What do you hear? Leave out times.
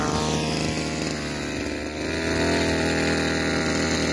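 Blade GP 767 motorised backpack sprayer: its small two-stroke petrol engine runs steadily while the lance sprays a fine mist of pesticide.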